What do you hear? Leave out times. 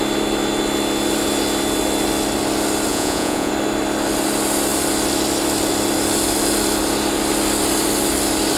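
Pressure washer running steadily, its motor and pump humming under the hiss of soap foam being sprayed onto a car.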